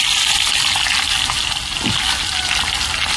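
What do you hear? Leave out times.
Marinated fish deep-frying in hot oil in a kadhai.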